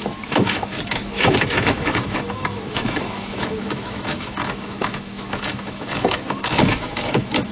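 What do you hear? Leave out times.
Irregular clicks and light knocks of a hand tool backing out the two 7 mm bolts at the bottom of a truck's dash bezel.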